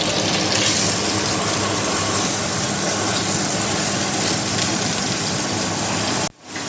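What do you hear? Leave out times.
Whole sea bass frying in hot oil in a pan.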